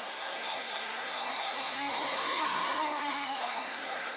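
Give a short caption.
Harley-Davidson LiveWire's electric motor whining under acceleration.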